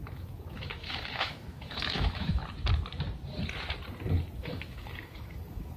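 A plastic courier mailer bag crinkling and rustling faintly in short bursts as it is turned over in the hands, with a few soft thumps.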